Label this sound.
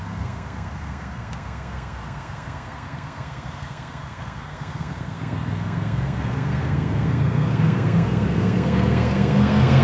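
vehicle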